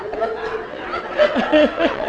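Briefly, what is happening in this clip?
People laughing, among them a woman laughing into a hand-held microphone.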